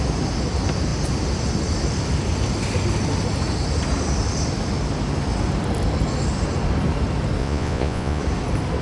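City street ambience: a steady low rumble with a few faint clicks and no voices standing out.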